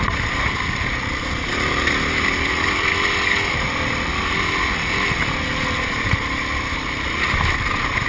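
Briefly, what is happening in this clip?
Yamaha enduro motorcycle's engine running under load as it is ridden over a rough dirt trail, heard from a camera mounted on the bike.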